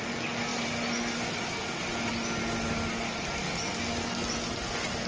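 Steady outdoor background noise with a low hum that drops out now and then, and a few faint, short high chirps.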